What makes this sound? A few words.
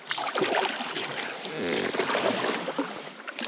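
river water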